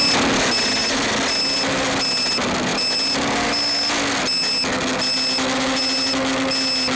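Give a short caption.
RcTimer Spider quadcopter's brushless motors and propellers whining steadily in flight, with wind on the onboard microphone.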